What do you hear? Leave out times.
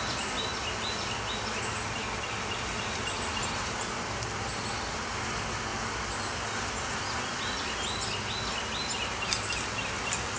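Honey bees from a package in its screened shipping box buzzing steadily, with a few sharp clicks.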